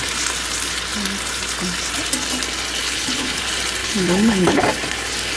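Noodles sizzling in a hot frying pan while being stirred with metal tongs, a steady frying hiss with a few clicks of the tongs. A short wordless voice sound rises and falls about four and a half seconds in.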